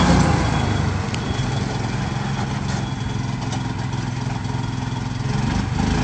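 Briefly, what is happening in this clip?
Small petrol engine of a four-wheel-drive motorized dump carrier running as the vehicle is driven, its speed shifting.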